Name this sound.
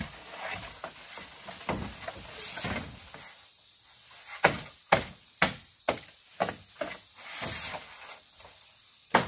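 chopping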